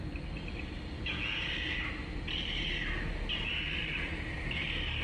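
Swiftlet calls: four chirping bursts of about a second each, spaced a little over a second apart, starting about a second in.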